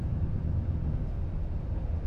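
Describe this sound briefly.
Volvo truck's diesel engine running while driving, heard from inside the cab as a steady low rumble.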